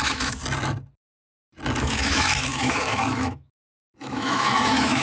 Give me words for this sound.
Sound effects > Other
Granular stone pushed onto a concrete surface. * No background noise. * No reverb nor echo. * Clean sound, close range. Recorded with Iphone or Thomann micro t.bone SC 420.